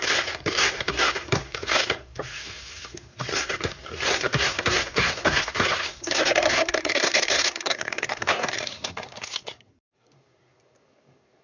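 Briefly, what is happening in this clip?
Hands pressing, squishing and pulling thick textured slime, making a dense run of sticky crackling and popping clicks.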